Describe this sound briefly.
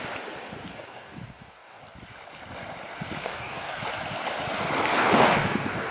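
Sea washing over a rocky, seaweed-covered shore, with wind buffeting the microphone.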